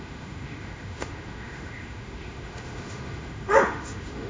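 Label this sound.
dog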